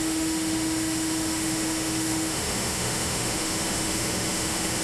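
Non-contact BGA solder-cleaning machine running over the circuit board pads, a steady rushing noise with a steady hum that softens a little about halfway.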